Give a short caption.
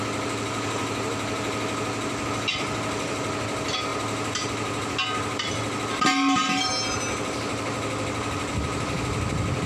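An engine runs steadily throughout.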